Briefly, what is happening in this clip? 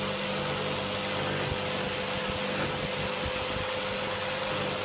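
A power tool or workshop machine running steadily.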